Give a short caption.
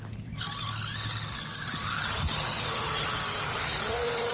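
An RC car's inflated rubber tires churning and splashing water as it drives into a lake and floats, under the motor's running.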